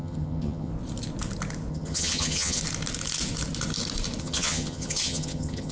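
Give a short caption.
A Magic: The Gathering draft booster pack's plastic foil wrapper being torn open and crinkled in the hands.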